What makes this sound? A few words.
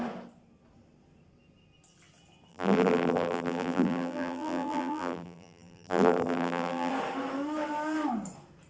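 blender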